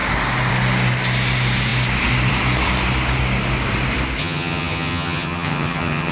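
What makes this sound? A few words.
vehicle engine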